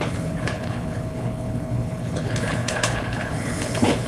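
A display turntable turned by hand, giving a few light clicks and taps over a steady faint hum.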